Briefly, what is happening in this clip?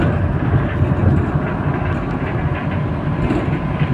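Inside a moving bus: a steady engine and road drone.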